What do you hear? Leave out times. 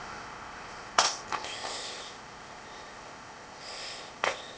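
Sharp wooden snaps as a knife blade levers and cuts CNC-cut pendant discs free of a thin board.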